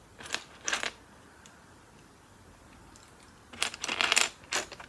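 Loose plastic Lego pieces rustling and clattering as hands rummage through them: two short bursts about half a second and a second in, then a louder, longer flurry near the end.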